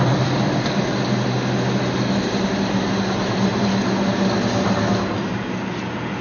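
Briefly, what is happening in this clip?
Large Binns & Berry TB engine lathe running, its drive and gearing giving a steady mechanical hum with low tones.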